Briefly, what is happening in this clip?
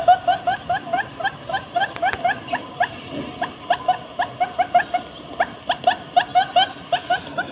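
Barred buttonquail calling.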